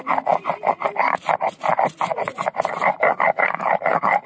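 Stone roller rocked quickly over a flat grinding stone (sil-batta), grinding fresh mint leaves into a wet paste: a rhythmic rasping scrape of stone on stone, about five strokes a second.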